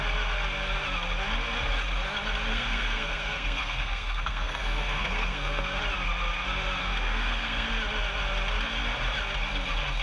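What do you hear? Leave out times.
Engine of a single-seat Class 10 off-road race buggy heard from on board at race pace. It revs up and down again and again as the throttle opens and closes, over a constant rushing noise.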